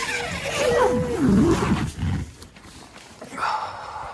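An animal's call: a long wavering cry that rises and falls in pitch for about two seconds, then a shorter cry near the end.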